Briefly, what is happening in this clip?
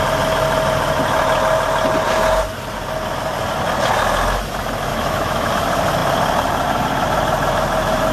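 The 1998 Kenworth T800's Cummins N14 inline-six diesel runs steadily as the semi tractor drives slowly, with a held mid-pitched whine over the engine note.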